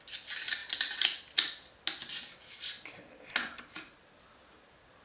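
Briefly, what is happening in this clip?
Adams Arms piston bolt carrier group being slid into an AR-15 upper receiver for a test fit: repeated bouts of metal scraping and rubbing, broken by sharp clicks.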